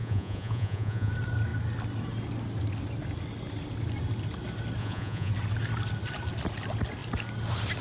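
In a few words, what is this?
water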